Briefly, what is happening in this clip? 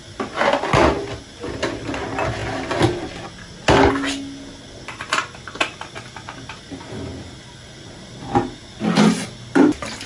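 Washing up at a stainless-steel kitchen sink.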